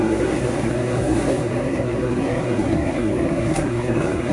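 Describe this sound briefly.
Volvo B9TL bus's engine cooling fan whining loudly at a steady pitch over engine and road rumble, heard from inside the bus.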